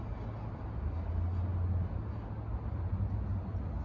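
Steady low rumble of city traffic, swelling slightly and easing again, with no distinct single event.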